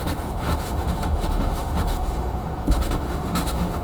Sound effects > Objects / House appliances
OBJWrite-Blue Snowball Microphone, MCU Quill, Pen, Writing Nicholas Judy TDC
A quill pen writing.